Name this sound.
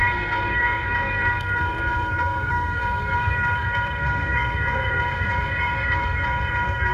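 crossing bell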